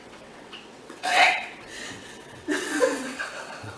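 A man gagging and heaving after tasting baby food, with three short, harsh throat heaves: about a second in, around two and a half seconds in with a brief groan, and the loudest near the end.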